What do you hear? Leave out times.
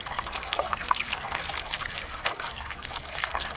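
A thin stream of water from a miniature pump spout splashes steadily into a small shallow pond: an even trickle made of many small splashes.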